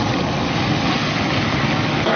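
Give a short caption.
Green chillies frying in a kadhai of hot oil: a steady sizzle.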